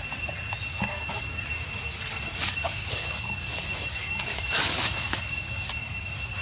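Crickets chirring steadily, with repeated short high chirps, over a low steady hum. A few soft clicks are scattered through it, and there is a brief louder rustle about four and a half seconds in.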